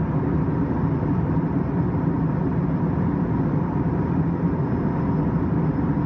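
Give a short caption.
Steady cabin noise of an Airbus A321-231 airliner in flight, with its IAE V2500 turbofan engines and airflow, heard from a window seat. A constant low rush with a faint steady whine.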